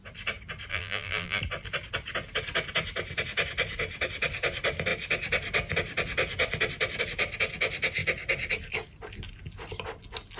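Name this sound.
dog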